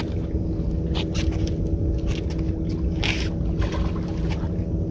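Steady drone of an engine running at a constant pitch, with a few short, sharp noises over it, the longest about three seconds in.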